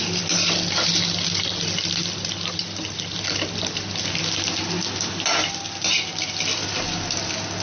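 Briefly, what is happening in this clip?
Oil sizzling as soya chaap pieces shallow-fry in a steel pan, with sharp clinks and scrapes of a slotted steel spoon against the metal as the fried pieces are scooped out into a steel bowl.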